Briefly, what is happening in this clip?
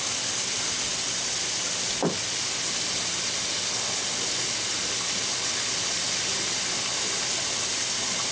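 Water running steadily from a tap onto a cutting board, an even hiss.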